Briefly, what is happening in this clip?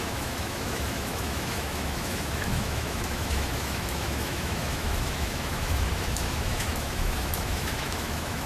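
Steady rain falling.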